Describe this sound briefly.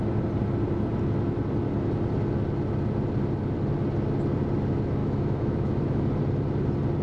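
Inside the passenger cabin of a KiHa 261 series diesel express train running at speed: a steady, even drone of the diesel engines and running gear, with a few constant hum tones.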